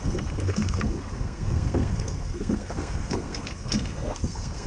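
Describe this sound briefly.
A small boat under way, with wind buffeting the microphone, water rushing against the hull, and scattered knocks and clicks from the boat's fittings.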